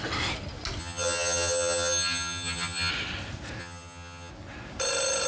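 A telephone ringing twice, about four seconds apart; each ring lasts about a second and has a fading tail.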